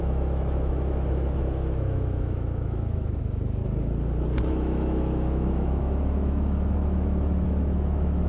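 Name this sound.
scooter engine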